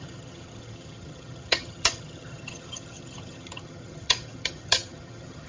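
Paintbrush clicking against a metal watercolour palette tin while picking up paint: a pair of sharp clicks about one and a half seconds in and three more near the end, with a few fainter ticks between.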